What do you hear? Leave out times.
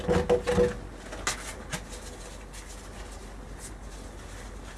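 Yu-Gi-Oh! trading cards being handled on a wooden table.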